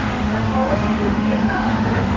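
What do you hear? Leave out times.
Street stock race cars' engines running in a pack around a dirt speedway: a steady engine drone that swells and eases slightly as the cars come past.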